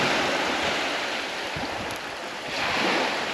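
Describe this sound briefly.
Waves breaking on the shore.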